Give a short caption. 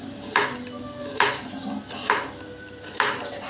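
Kitchen knife chopping a zucchini into thick rounds on a wooden cutting board.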